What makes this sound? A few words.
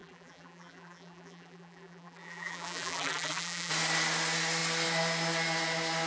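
orbital sander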